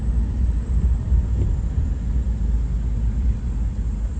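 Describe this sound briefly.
A car driving through slow city traffic: a steady low rumble of road and engine noise.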